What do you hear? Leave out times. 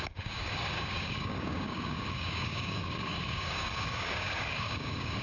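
Wind rushing over a helmet camera's microphone at the open door of a high-wing single-engine jump plane, over the drone of its engine.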